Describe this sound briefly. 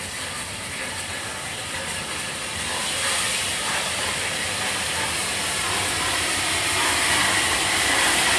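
Two steam locomotives double-heading a passenger train, Bulleid Battle of Britain Pacific 34067 'Tangmere' leading BR Standard 'Britannia' 70000, running into a station with steam hissing. The sound grows steadily louder as they approach and pass close by.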